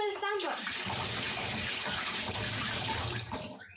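Water running steadily in a tiled room for about three seconds, cutting off shortly before the end. A woman's voice is heard briefly at the start.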